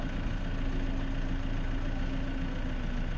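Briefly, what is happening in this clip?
Safari bus engine running at idle, heard from inside the bus: a steady low rumble.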